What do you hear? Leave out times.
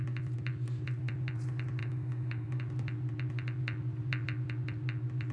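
Ambient soundtrack.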